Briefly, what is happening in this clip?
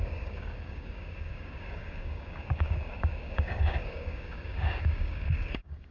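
Longboard wheels rolling over asphalt as a deep, steady rumble.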